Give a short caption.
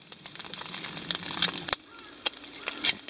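Quick repeated clicks and scrapes of a spoon stirring egg-and-banana pancake batter in a plastic bowl.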